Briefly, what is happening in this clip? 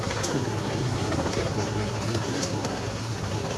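GZPK370 high-speed rotary tablet press running: a steady low mechanical hum with scattered sharp clicks.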